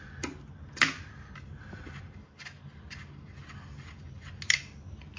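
A few sharp small clicks and light handling noises from thermostat wires being moved at a plastic wall plate, over a steady low hum.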